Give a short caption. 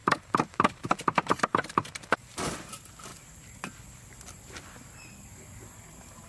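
Cleavers chopping red bell peppers on a wooden stump chopping board, fast irregular knocks of blade through pepper onto wood.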